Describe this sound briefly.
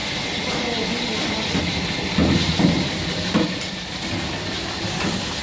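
Steady hiss of chicken karahi boiling hard in steel karahi pans over high gas flames.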